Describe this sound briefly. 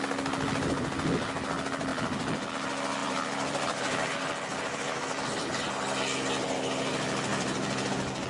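Robinson R44 helicopter running steadily on the ground with its rotors turning, a constant engine and rotor hum, while its spray tank is reloaded.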